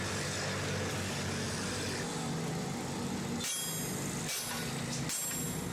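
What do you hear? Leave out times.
Workshop noise over a steady background hum.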